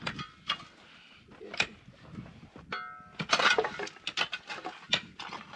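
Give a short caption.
Long-handled shovels scrape and scoop into stony soil, one stroke after another at an uneven pace.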